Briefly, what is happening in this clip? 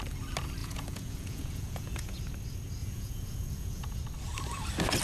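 A low steady rumble with faint ticks.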